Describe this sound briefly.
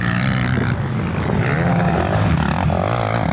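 Several racing quad-bike (ATV) engines revving hard, their pitch repeatedly rising and falling as they accelerate and back off around a dirt track; loud and continuous.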